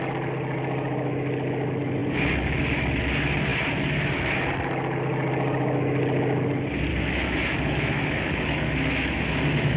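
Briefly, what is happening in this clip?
TBF Avenger torpedo bomber's engine droning loudly and steadily, as heard from the cockpit.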